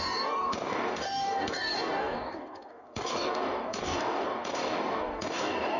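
Glock 23 Gen 5 .40 S&W pistol fired ten times in steady succession: four shots, a short pause, then six more. Steel targets ring after the shots.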